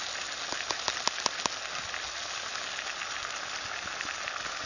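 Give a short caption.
Slices of meat sizzling in a high-carbon steel frying pan over a wood fire: a steady frying hiss with a few small pops.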